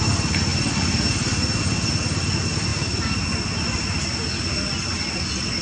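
Steady high-pitched insect drone over a low, steady rumble.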